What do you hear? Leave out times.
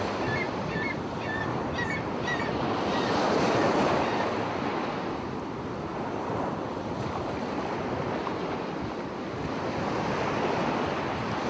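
Sea surf breaking and washing up a sandy beach.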